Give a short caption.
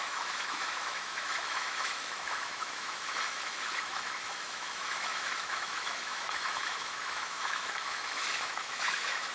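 Shallow creek water gurgling and lapping close to the microphone as it floats downstream.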